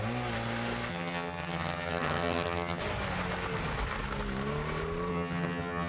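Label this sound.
car engine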